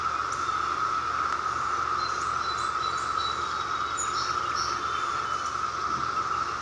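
A chorus of periodical cicadas: a steady, unbroken drone at one pitch, with a few faint high chirps near the middle.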